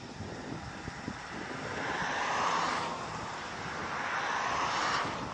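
Tracked John Deere S780i combine harvester working in wheat, heard across the field as a hissing drone. The drone swells twice, about halfway through and near the end, and drops off sharply each time.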